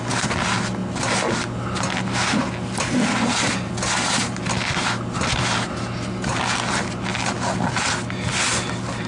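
Foam applicator pad rubbing conditioner into a leather shift boot, with the boot handled on a cloth towel: soft, irregular swishing and rubbing strokes, roughly one or two a second, over a steady low hum.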